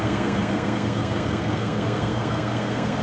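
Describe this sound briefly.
Engines of cars and pickup trucks running as they crawl past at walking pace: a steady low engine hum with no revving.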